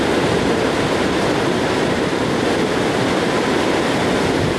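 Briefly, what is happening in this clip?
Whitewater rapids rushing, a loud steady noise of churning water.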